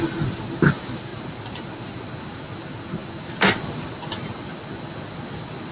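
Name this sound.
handling noise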